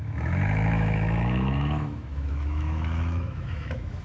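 A car engine being revved: the pitch climbs for about a second and a half, drops, then holds at a steadier rev before easing off near the end.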